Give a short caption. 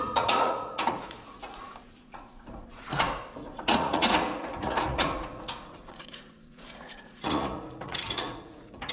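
Hand ratchet wrench clicking in repeated strokes as the bolts of a steel bumper mount are tightened on a pickup's frame.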